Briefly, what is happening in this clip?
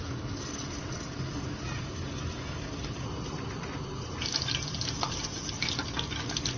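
Mini donut dough balls frying in hot oil.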